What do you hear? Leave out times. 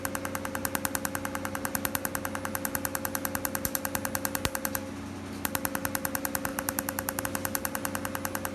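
Cutera enlighten picosecond laser handpiece firing rapid, evenly spaced pulses, each a sharp snap against the skin: the crackling of pigment being treated. A steady hum from the laser unit runs underneath.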